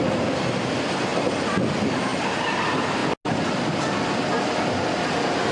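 Steady mechanical rattle and rumble of an apple sorting and packing line running, with its conveyors in motion. The noise breaks off abruptly for an instant about three seconds in, then carries on.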